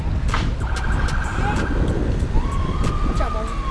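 Police siren wailing: a single tone that rises briefly about two and a half seconds in, then slowly falls in pitch, over a constant rumble of wind on a moving bike-mounted microphone.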